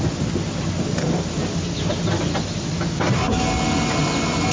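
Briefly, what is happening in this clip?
Front wheel of a car being steered straight while it hangs off the ground without its tyre: a few scattered knocks.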